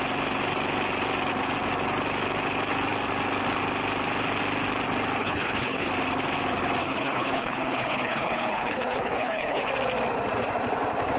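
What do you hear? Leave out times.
Yamaha XT250's single-cylinder four-stroke engine running steadily while riding.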